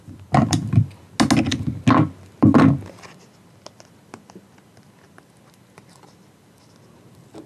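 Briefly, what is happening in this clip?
Card panels being handled and pressed down on a glass craft mat: a few soft taps.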